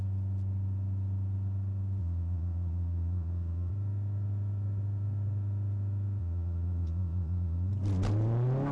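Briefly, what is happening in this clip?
Car engine heard from inside the cabin during a quarter-mile drag run. It gives a few short revs.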